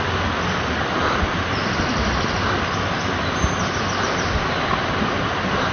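Shallow, rocky river flowing: a steady, even rush of water.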